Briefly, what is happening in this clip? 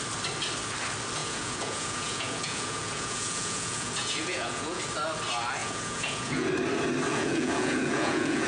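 Food sizzling in a wok over a commercial wok burner, with a metal ladle scraping and clanking against the wok as it is stirred.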